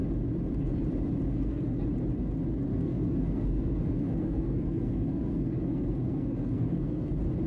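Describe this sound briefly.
Steady low roar inside the cabin of a Boeing 737-700 in descent: its CFM56-7B turbofan engines and the rush of air over the airframe, heard from a window seat beside the wing.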